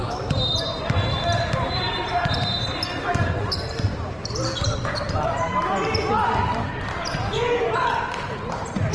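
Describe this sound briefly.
Basketball game sounds in a large echoing gym: a basketball bouncing on the court floor, scattered voices of players and spectators, and short high squeaks of sneakers at times.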